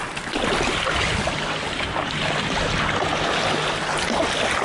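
Seawater splashing and slapping against the nose of a moving stand-up paddleboard, with scattered small splashes.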